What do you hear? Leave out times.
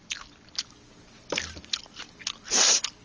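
Close-miked chewing of spicy stir-fried pork and kimchi, with many wet mouth clicks and smacks and a few low thuds of chewing.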